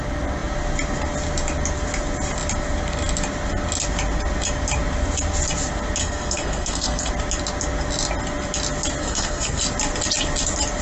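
Hand-pump oil can being worked, its thumb lever clicking in light ticks, several a second, from about four seconds in, as it forces oil through a tube down the bore of a rocker shaft.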